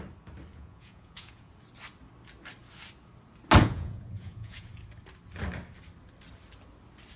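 A car hood is slammed shut with one loud thump about three seconds in. A few lighter knocks and clicks come before and after it.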